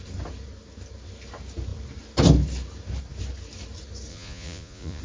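A single loud thump about two and a half seconds in, with fainter knocks and clatters around it.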